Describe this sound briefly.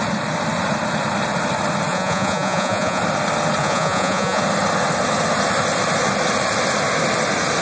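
Cat Lexion 580R combine harvester running as it cuts soybeans.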